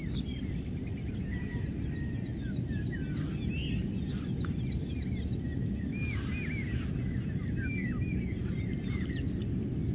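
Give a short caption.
Early-morning birdsong: many short chirps and whistled calls from several birds, over a steady low background rumble.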